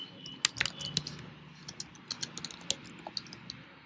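Computer keyboard being typed on: faint, irregular key clicks, several a second.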